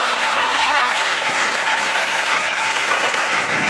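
Theatre audience applauding steadily, with a brief high tone standing out above the clapping about half a second in.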